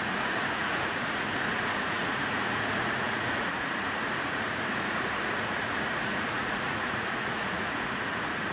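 Heavy rain falling, a steady, even rushing hiss.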